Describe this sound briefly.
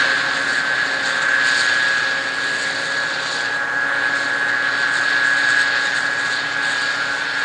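Combine harvester running while harvesting: a steady mechanical drone with a high whine, growing gradually fainter as the machine moves away.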